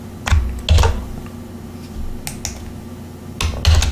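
Clicks and taps on a computer keyboard and mouse at a desk: two louder clusters of keypresses and clicks with a dull knock on the desk, about half a second in and about three and a half seconds in, and a few fainter clicks between.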